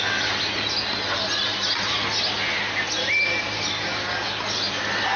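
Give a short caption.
Small birds chirping throughout, with a few sharp clicks of a metal spoon against the cooking pan as the rice is stirred.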